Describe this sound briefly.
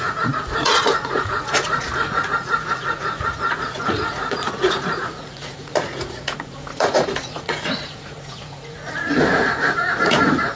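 Metal spoon and lids clinking against aluminium pots and plates as rice is dished out, with several sharp clinks.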